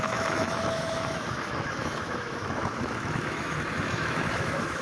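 ATV engine running steadily while the quad is ridden across beach sand.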